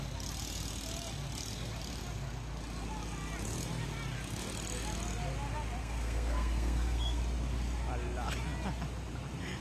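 Vehicles driving through a flooded road, engines and churning water under a steady din, with a crowd talking in the background. A low rumble swells from about six to eight seconds in as a vehicle comes close.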